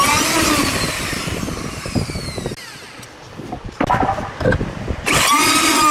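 Handheld electric router's motor winding down after being switched off, its pitch falling away over a few seconds. A few sharp wooden knocks follow, then the router is switched back on about five seconds in and runs steadily at full speed.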